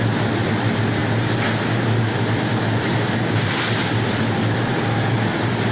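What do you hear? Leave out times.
Steady running noise of a whole-chicken weight grader's conveyor belts and the surrounding processing-line machinery, with a strong low hum and a few faint clicks.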